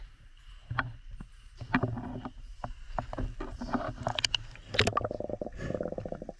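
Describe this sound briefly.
Water sloshing and splashing against a small boat in a sea cave, with irregular knocks and a steady low rumble underneath.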